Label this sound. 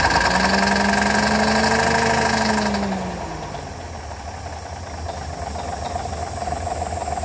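diesel engine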